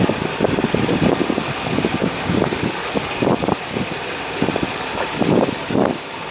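Outboard motor running on a small open skiff through choppy water, with uneven slaps and buffets about once or twice a second over its steady noise.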